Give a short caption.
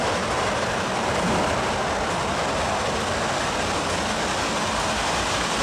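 MTR engineering train running through an underground station behind the platform screen doors: a steady, loud rushing rumble that holds throughout with only small swells.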